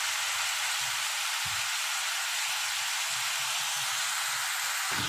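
Sliced onions frying in hot oil in a kadai, a steady sizzle.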